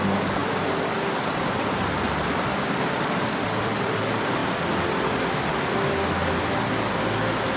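Steady rushing of a shallow mountain creek flowing over rocks and around a logjam.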